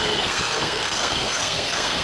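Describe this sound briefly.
Handheld electric drill running continuously, boring holes through rubber track belting with a plug cutter made from a piece of pipe.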